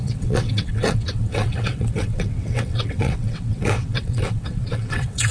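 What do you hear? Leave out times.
Close-up chewing of a burger.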